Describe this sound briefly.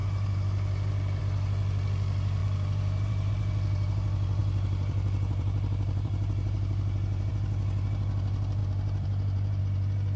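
Honda CB1100's air-cooled inline-four engine idling steadily through its twin chrome silencers.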